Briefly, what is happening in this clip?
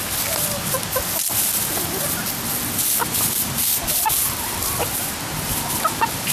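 Hens clucking softly now and then as they forage, with scattered short clicks and rustles throughout.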